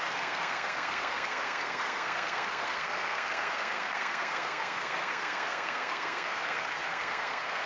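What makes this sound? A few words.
audience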